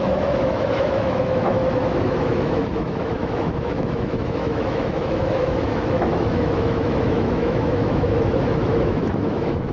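Storm wind buffeting the microphone over heavy seas breaking on a ship, a loud steady rushing noise with a constant mid-pitched drone underneath.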